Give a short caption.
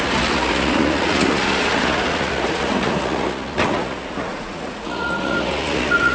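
Cat 257D track skid steer's diesel engine working hard as it pushes snow with a hydraulic snow blade.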